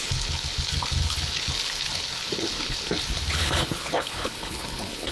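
Knife slicing through grilled steak on a cutting board: faint, scattered clicks and crackles of the blade, over a faint hiss.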